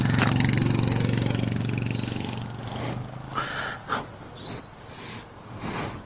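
A small motorcycle's engine running as it rides away, its hum fading out over about three seconds; then only a few faint knocks.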